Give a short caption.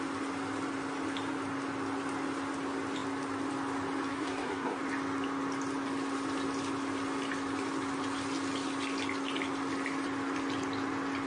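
Breaded chicken drumsticks frying in hot oil, a steady sizzle with scattered small crackles and pops starting just after the first drumstick goes in. Under it runs the steady hum of the induction cooktop.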